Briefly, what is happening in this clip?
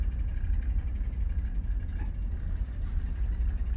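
Steady low drone of the ferry's engines and hull vibration, heard inside a passenger cabin while the ship is under way, with a faint high hum over it and a few light clicks.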